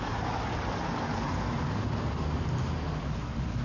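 A small car driving past on a cobblestone street, its engine and tyres making a steady low rumble.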